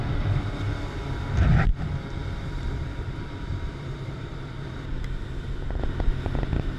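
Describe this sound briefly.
Motorboat running at speed, its engine a steady drone under the wash of water and spray along the hull.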